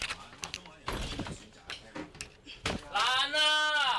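Several heavy thumps and bangs against a minibus door, then a woman's long shouted cry in the last second, rising and falling in pitch.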